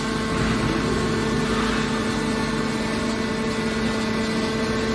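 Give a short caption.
Hydraulic scrap metal shear baler's power unit running, a steady machine hum with no change in pitch.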